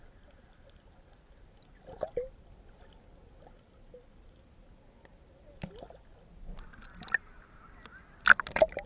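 Sea water heard through a camera held underwater: muffled water movement with scattered sharp clicks and knocks. A short hiss of moving water comes a little past the middle, and a cluster of louder clicks comes late on.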